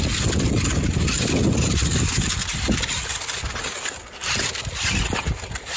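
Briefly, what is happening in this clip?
Wind buffeting the microphone in an uneven rumble, with the clatter of a radio-controlled rock crawler's tyres and chassis over loose stones.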